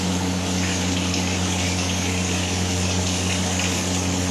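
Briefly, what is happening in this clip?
Tap water running and splashing from a faucet onto hands and chopped chicken as it is rinsed in a steel pot, over a steady low hum.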